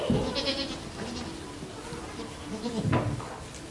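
Goats bleating in a barn pen, several calls overlapping, with a louder bleat about three seconds in.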